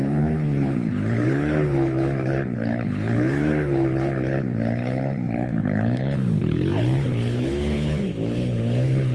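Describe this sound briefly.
Trail motorcycle engine revving hard and repeatedly.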